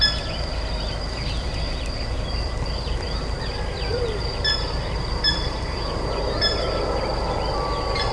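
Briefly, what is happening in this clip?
Night ambience.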